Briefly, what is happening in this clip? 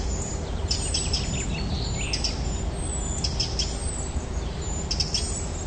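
Small songbirds chirping and trilling in quick, repeated short calls throughout, over a steady low background rumble and a faint steady hum.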